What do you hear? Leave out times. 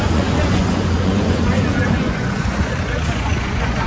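Mahindra Bolero's diesel engine running at low revs as the SUV creeps down a car carrier's steel ramp, over a steady hum of road traffic.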